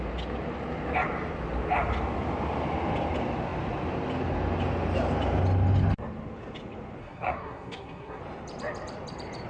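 A dog barking three short times, a few seconds apart, over a low rumble that swells and then cuts off suddenly about five and a half seconds in.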